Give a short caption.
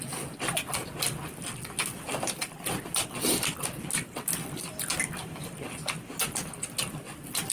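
Close-up eating sounds: people chewing rice and food eaten by hand, with many small irregular wet mouth clicks and smacks.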